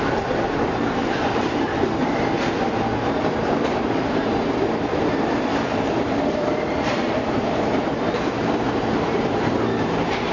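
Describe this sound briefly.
R46 subway train running along the platform, a steady rumble with wheels clacking over the rail joints.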